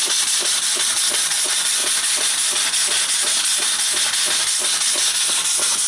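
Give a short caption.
Small home-built steam engine running fast, its rapid exhaust puffs blurring into a steady hissing buzz.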